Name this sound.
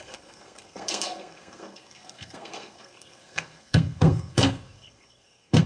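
hammer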